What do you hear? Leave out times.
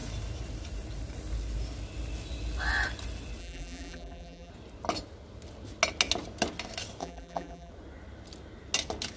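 A steel spoon clinking and knocking against stainless-steel pots and a bowl as the cubes are scooped and tipped in. Crows caw several times in the background.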